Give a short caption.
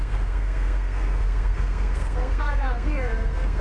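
A steady low rumble runs throughout, with faint voices in the background.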